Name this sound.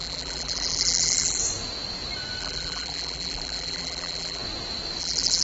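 songbird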